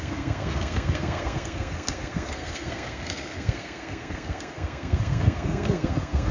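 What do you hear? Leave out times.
Wind buffeting the microphone in uneven gusts, over the steady hiss of a flowing river.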